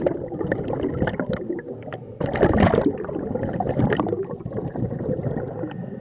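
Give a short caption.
Scuba diver breathing through a regulator underwater: long rushing, gurgling bursts of exhaled bubbles, several in a row, separated by short quieter pauses between breaths.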